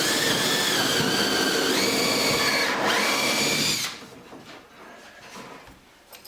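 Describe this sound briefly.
Cordless drill boring a bolt hole down through a wooden canoe inwale into the wooden carrying yoke.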